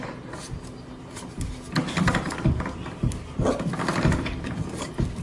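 Corgi puppy scratching and pawing at a closed door: irregular scrapes and knocks, busiest from about one and a half seconds in.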